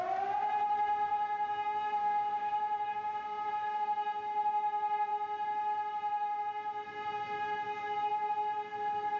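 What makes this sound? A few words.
siren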